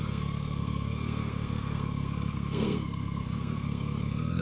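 Triumph motorcycle engine running at steady, low revs while the bike rolls slowly through a leaned-over turn.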